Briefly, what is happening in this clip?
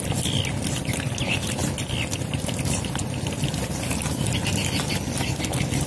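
Several puppies eating wet rice from a plastic tub: a continuous stream of wet smacking, chewing and lapping.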